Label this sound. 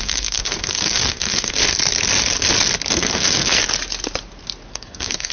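plastic bag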